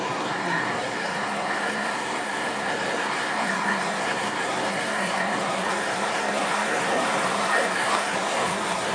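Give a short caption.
Irish Rail 22000 Class InterCity diesel railcar pulling away from the platform, its underfloor diesel engines running under power as it gathers speed.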